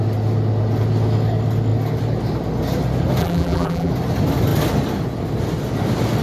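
Cabin sound of a 2021 New Flyer XDE40 Xcelsior diesel-electric hybrid city bus: a steady low drone from the drivetrain with faint rattles. The drone eases slightly about halfway through.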